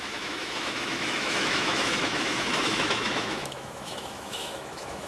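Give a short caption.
Electric passenger train passing at speed.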